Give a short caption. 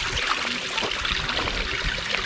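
Running water of a stream, a steady rushing hiss.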